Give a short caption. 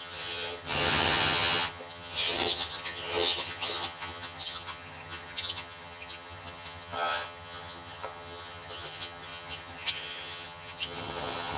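A man eating noodles from a hot pot.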